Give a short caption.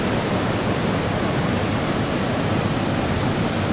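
Steady, even rush of a mountain river running over rocks and rapids in a gorge.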